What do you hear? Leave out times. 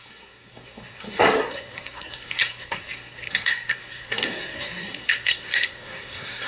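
Dungeness crab leg shells being cracked and snapped apart by hand: a string of sharp, irregular cracks and crunches, some loud, others small, as the shell breaks and the meat is pulled out.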